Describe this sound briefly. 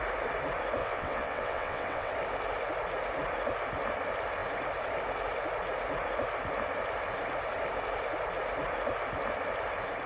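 Shallow river running over stones.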